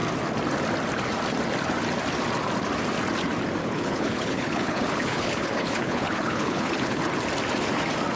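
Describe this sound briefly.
Water rushing and churning past a Westsail 32 sailboat's stern and rudder at about 5 knots.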